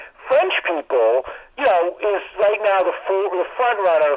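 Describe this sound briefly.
Speech only: one person talking continuously. The voice sounds thin and narrow, as if heard over a telephone line.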